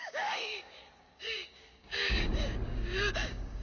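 Short, breathy gasps of shock. A deep low rumble starts a little over two seconds in and carries on under them.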